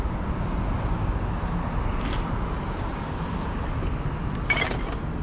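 Steady low outdoor background rumble. About four and a half seconds in comes one short burst of sound as a black plastic garbage bag lands on the heap of waste in the pit.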